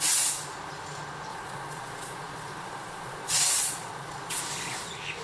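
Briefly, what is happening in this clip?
Rubbing and rasping noises come first, with two longer hisses, as small metal toy parts are handled and prepared on paper.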